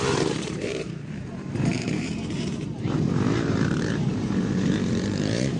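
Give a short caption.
Several enduro dirt-bike engines running close by, revs rising and falling as the riders blip the throttle through a slow muddy section.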